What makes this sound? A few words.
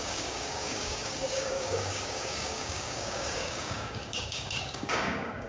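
hiss and knocks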